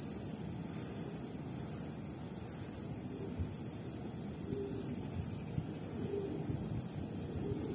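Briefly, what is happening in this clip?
Crickets chirping in a continuous high-pitched chorus, unbroken throughout, over a low rumble of background noise.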